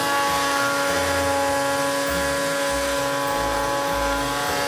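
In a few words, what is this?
power tool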